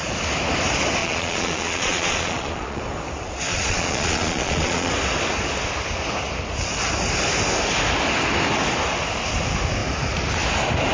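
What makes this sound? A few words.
sea waves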